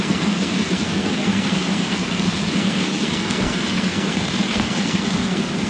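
A river running: a steady rush of flowing water, with one short knock near the end.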